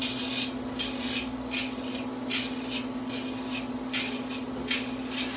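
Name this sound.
razor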